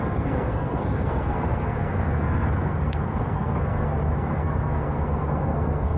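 Steady low drone of a distant engine over outdoor background noise, with a single sharp click about two and a half seconds in.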